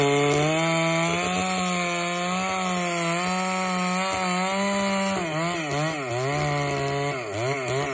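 A 90cc Chinese knockoff two-stroke chainsaw cutting through a red oak log at full throttle, its engine pitch held steady under load. From about five and a half seconds in, the revs swing up and down several times as the cut goes on.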